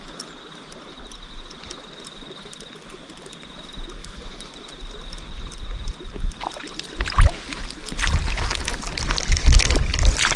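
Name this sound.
river water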